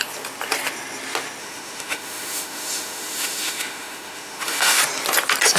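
Handling noise from a disc-bound paper planner: a few light clicks and soft rustles as it is moved on the table, then louder rustling near the end as it is picked up.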